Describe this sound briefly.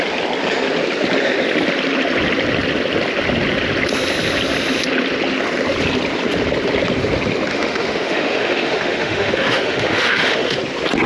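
Small mountain stream running and trickling over stones, a steady rush of water.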